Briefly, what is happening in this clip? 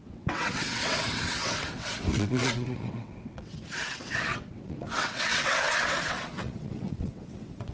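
Drywall knife scraping along drywall tape bedded in wet joint compound on a ceiling seam, pressing the tape into the mud in several long strokes with short pauses between them.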